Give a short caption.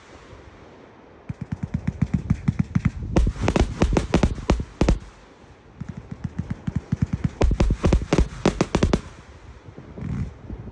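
A Sheeeeeetz's Revenge 288-shot firework cake firing in rapid volleys of sharp bangs as its shots launch and break overhead.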